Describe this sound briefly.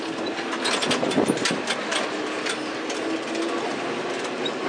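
1909 ASEA heritage tram running along street track, with a faint whine that rises slowly in pitch as it picks up speed, over steady running noise and frequent clicks and rattles from the wheels and the wooden body.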